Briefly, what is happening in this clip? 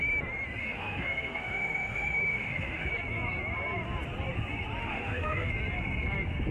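Crowd of protest marchers on a street: many voices talking at once, over a high, steady, wavering whistle-like tone.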